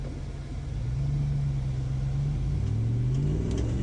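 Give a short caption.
2005 Toyota 4Runner's 4.7-litre V8 engine revving hard in loose sand, its pitch climbing and falling again and again with the throttle.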